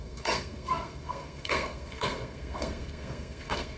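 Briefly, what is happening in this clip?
A metal fork clinking against a ceramic bowl while mixing and mashing a baked potato: about eight sharp clinks at irregular intervals.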